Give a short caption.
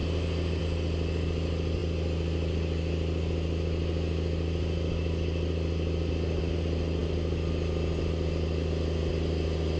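Snowplow truck's engine running under way at a steady pace: a loud, even drone.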